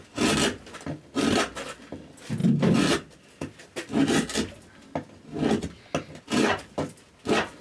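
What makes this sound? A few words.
gouge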